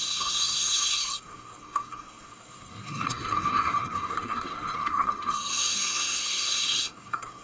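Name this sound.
scuba regulator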